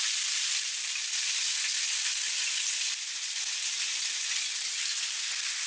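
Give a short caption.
Hailstorm: heavy rain and hail pouring down in a dense, steady hiss.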